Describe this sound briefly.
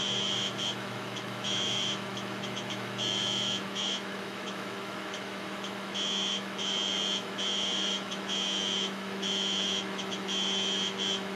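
TRS-80 Model 16B's 8-inch floppy drive working through the XENIX install disk as it boots.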